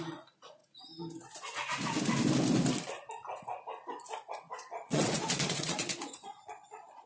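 Racing pigeons bathing in a shallow basin of water: two bouts of splashing and wing-flapping in the water, one starting about a second in and a shorter one about four and a half seconds in, with pigeons cooing in between.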